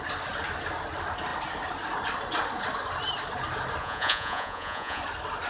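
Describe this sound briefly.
Groundnut-cum-multicrop thresher running under load as groundnut plants are fed into its hopper: a steady, dense rushing noise with frequent sharp clicks and rattles.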